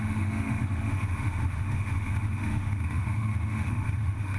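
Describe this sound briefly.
Racing car's engine heard from inside the cockpit, running hard and steady on the circuit, its pitch sliding gently as the revs change.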